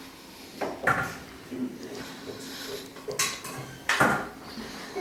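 Several sharp clinks and clatters of hard objects, like dishes or metal knocking together, at irregular intervals about a second or more apart.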